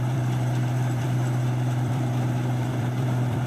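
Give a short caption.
New Holland combine harvester's engine and threshing machinery running steadily while harvesting rice.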